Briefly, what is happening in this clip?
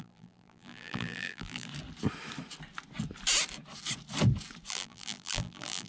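Pliers twisting a quick-connect fitting on an automatic-transmission cooler line to free it, making scraping and clicking noises.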